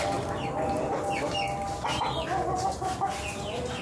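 Rooster clucking in short calls, with a louder pair about halfway through.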